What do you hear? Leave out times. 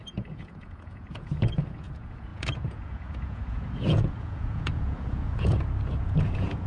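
Sharp metal clicks and knocks as a Denso alternator is handled, turned over and set down on a work table, several louder knocks among lighter clinks.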